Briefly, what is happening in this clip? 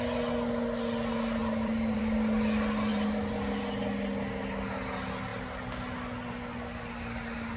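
ACA Allertor 125 tornado siren with an 8/12-port chopper winding down. Its two-note wail slides slowly lower in pitch and fades away.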